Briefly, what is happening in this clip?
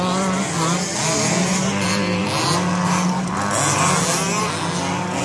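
Several radio-controlled 2WD off-road buggies racing, their motors whining up and down in pitch as they accelerate and brake around the track.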